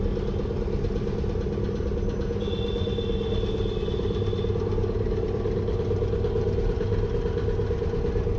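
Belt-driven twin-cylinder piston air compressor running steadily under its electric motor, an even fast mechanical pulsing. A faint high whistle sounds for about two seconds near the middle.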